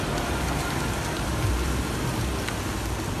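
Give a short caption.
Street traffic heard from a moving bicycle: motorbike and car engines running past over a steady low rumble.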